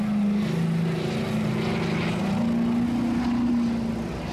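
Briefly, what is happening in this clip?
Two pickup truck engines revving hard under load as they race side by side through a mud drag pit.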